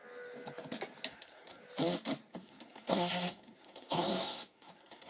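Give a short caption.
Hand ratchet clicking in quick, rapid strokes, turning the forcing screw of a puller to pull a brake drum off a rear axle.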